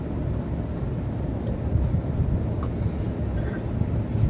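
Steady low rumble of a passenger express train running at speed, heard from inside the coach: wheels on the rails and the coach's running noise.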